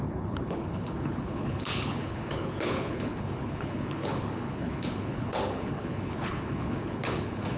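Small metal parts of a SMOK Micro ADC 2 clearomizer clicking and tapping as they are handled and turned in the fingers: a few sharp clicks, the loudest two about two and a half and five and a half seconds in, with fainter ticks between.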